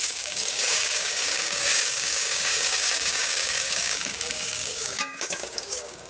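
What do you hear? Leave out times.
Bhetki fish pieces sizzling as they shallow-fry in hot oil in a metal wok, stirred and turned with a steel spatula.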